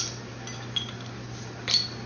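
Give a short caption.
Crown cap prised off a glass beer bottle with a bottle opener.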